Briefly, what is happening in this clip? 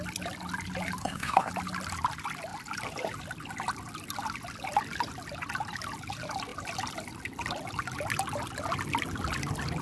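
Shallow stream trickling and babbling over stones and pebbles, a steady flickering water sound.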